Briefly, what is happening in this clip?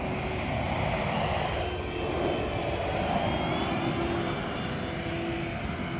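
A small Depron foam RC model airplane flying over.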